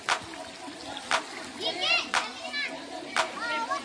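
Children shouting and squealing in high voices, with a sharp clap-like beat repeating about once a second underneath.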